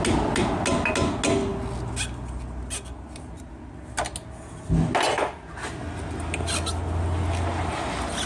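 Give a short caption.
Hammer striking a blade to drive it through the rubber of a worn front wishbone (control arm) bush.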